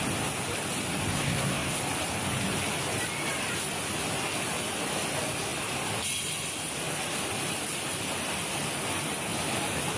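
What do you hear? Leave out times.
Heavy rain pouring steadily, an even hiss of rain on roofs and wet ground.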